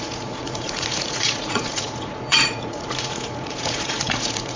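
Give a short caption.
A metal spoon clinking and scraping against a small bowl a few times.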